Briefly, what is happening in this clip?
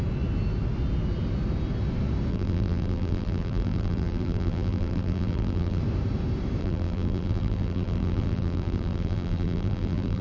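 Steady cabin noise of a jet airliner on approach: a low rumble of engines and rushing air, with faint high whining tones that drift slightly in pitch.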